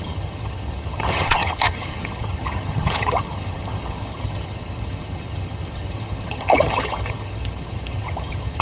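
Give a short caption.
Hooked salmon splashing and thrashing at the water's surface in several short separate bursts as it is played on a spinning rod. A sharp click.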